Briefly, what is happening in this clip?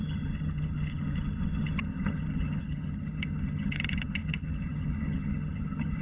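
Steady wind buffeting on the microphone of a camera moving along a gravel trail, with tyres rolling over the gravel and scattered knocks from bumps.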